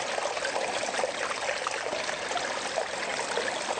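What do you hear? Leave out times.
Water from a small stone-step garden-pond waterfall trickling and splashing steadily down the stone ledges into the pond.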